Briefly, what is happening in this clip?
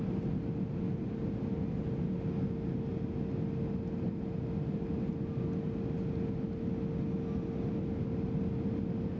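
Steady cabin roar of an Airbus A320-214 on approach.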